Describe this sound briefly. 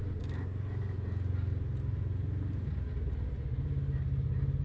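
Polaris RZR side-by-side's engine running at trail speed, rising and easing with the throttle, with a few knocks and rattles from the vehicle over rough dirt.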